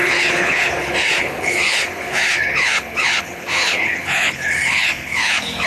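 Black-throated laughingthrush singing: a quick run of varied whistled notes that slide up and down in pitch, phrase after phrase.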